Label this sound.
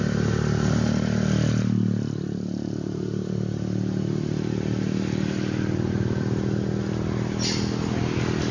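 motorcycle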